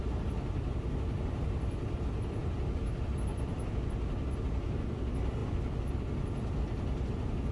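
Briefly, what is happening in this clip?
Steady low rumble of road and engine noise inside a moving car's cabin, even throughout with no separate bangs or claps.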